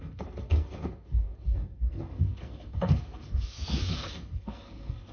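Irregular small clicks, knocks and rubbing of an albino Indian ringneck parrot picking at sunflower seeds in a steel food cup, with a brief rustling hiss about three and a half seconds in.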